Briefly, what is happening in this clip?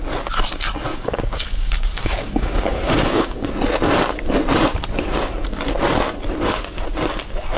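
Close-miked biting and chewing of a frost-coated bar of hard ice: dense, irregular crunching and crackling as pieces are bitten off and crushed between the teeth.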